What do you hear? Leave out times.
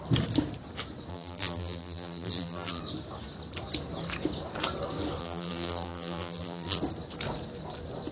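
Close-up eating sounds: wet chewing and frequent sharp lip smacks as rice and chicken curry are eaten by hand.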